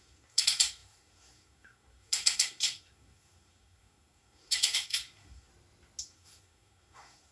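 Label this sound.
torque wrench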